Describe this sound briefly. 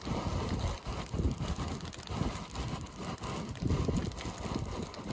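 Bacon sizzling and crackling in hot fat in a frying pan.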